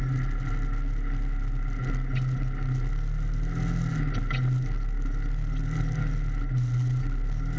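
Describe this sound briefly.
Polaris RZR XP 1000 side-by-side's 999 cc parallel-twin engine driving under way, heard from inside the cab, its speed rising and falling as the throttle is worked.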